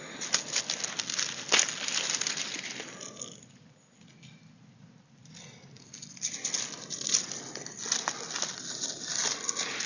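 Dry fallen leaves rustling and crackling in two spells, with a short quieter gap between them.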